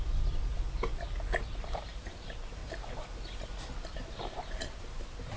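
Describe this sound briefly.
Milk being gulped and swallowed from glasses, a few short separate swallows over a steady low rumble.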